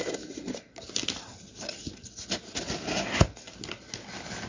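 Packaging rustling and crinkling as items are handled, with scattered small clicks and one sharper knock about three and a half seconds in.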